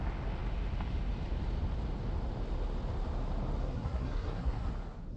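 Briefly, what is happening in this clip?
A car driving along a road.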